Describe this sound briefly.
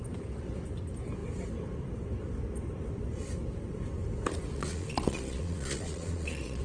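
Tennis rally on a hard court.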